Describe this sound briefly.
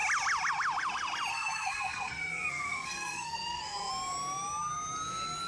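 Police sirens cycling through their modes: a pulsed tone, a fast yelp and a slow rising-and-falling wail.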